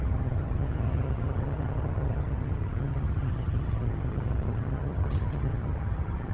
all shacks and allotment houses are gone now, machines are deconstruction former concrete structures, preparing the ground for the A100 motorway
(Sony PCM D50, DPA4060)
11 October 2013, 14:30